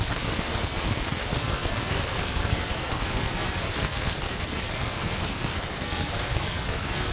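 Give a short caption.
Steady rushing noise with a strong low rumble, unchanging throughout; no elephant calls or splashes stand out from it.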